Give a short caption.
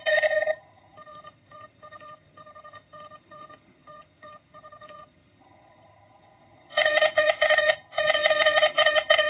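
Morse code (CW) tones from a QRP Labs QCX+ transceiver through a small attached speaker.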